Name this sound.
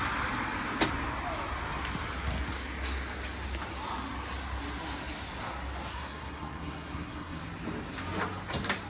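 room ambience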